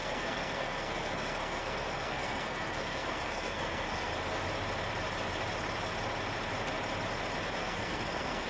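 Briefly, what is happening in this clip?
Heavy military truck's diesel engine running steadily.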